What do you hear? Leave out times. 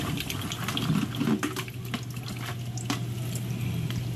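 Cooked crabs being handled in a metal tray: shells clattering and knocking against the metal in scattered sharp knocks, over a steady low hum.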